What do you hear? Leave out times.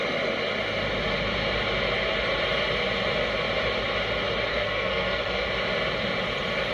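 Steady hiss over a low engine and road hum inside a vehicle crawling through slow highway traffic.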